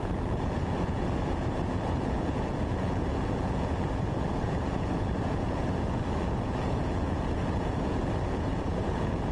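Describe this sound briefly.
Single-engine light airplane's engine and propeller running steadily in flight, mixed with a steady rush of wind over a camera mounted outside under the wing.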